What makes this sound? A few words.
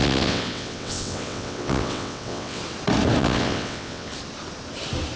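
body falling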